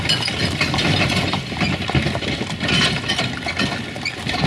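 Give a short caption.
Horses pulling wooden carts, their hooves clip-clopping on concrete with the carts rattling along.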